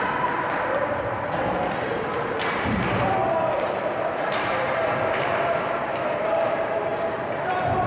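Ice hockey rink sound: spectators' voices calling and talking, broken several times by sharp knocks and thuds of sticks and puck against the ice and boards.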